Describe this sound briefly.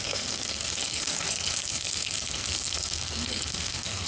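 Chopped onions and small onions frying in hot oil in a pot: a steady crackling sizzle.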